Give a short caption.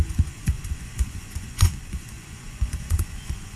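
Computer mouse clicks picked up by the microphone.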